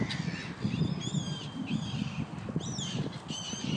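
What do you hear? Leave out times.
Gulls calling overhead.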